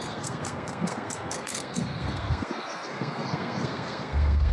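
A dog's claws clicking on brick paving as it trots over, several light clicks a second for about the first two seconds. A brief low thud comes near the end.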